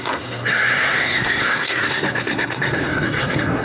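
Washi tape being peeled off its roll in one long steady pull, a rasping sound starting about half a second in, with a couple of light clicks of handling.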